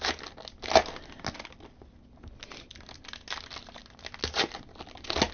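Foil wrapper of a Merlin Chrome soccer card pack crinkling and tearing as gloved hands open it and pull out the cards: a series of short crackles with a brief lull about one and a half seconds in.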